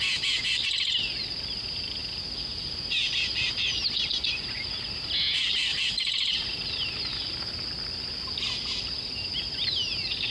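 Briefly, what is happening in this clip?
A steady, high-pitched insect drone, with wild birds chirping and calling over it in repeated short bursts.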